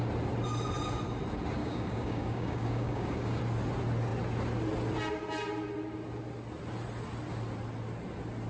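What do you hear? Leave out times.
A New York subway work train running through the station.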